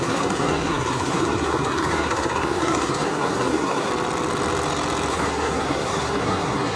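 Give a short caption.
Loud, steady idle of a big drag-racing engine as the car creeps up to the starting line after its burnout.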